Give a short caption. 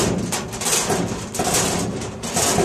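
Chain block being worked to lower a heavy transformer.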